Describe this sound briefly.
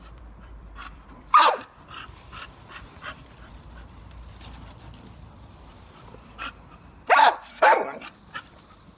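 A Staffordshire Bull Terrier barking.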